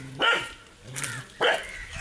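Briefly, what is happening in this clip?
Nadan dog barking aggressively at strangers: about eight sharp barks.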